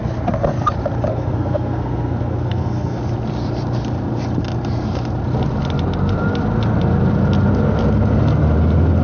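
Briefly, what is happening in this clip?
Detroit Diesel Series 60 diesel engine of an MCI D4500 coach running under power.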